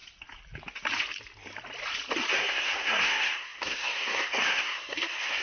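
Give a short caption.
Wet mud and water splashing and sloshing as a bucket is scooped and tipped through a drained pond bed, with many short, irregular wet splats.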